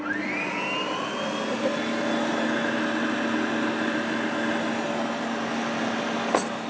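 Electric stand mixer motor spinning up with a rising whine, then running steadily. Near the end there is a click as it is switched off, and the motor winds down with a falling whine.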